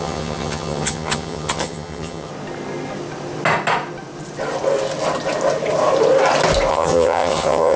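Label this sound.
spoon stirring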